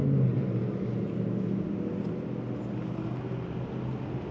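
Low engine drone of a passing motor vehicle over street traffic noise, loudest at the start and fading away.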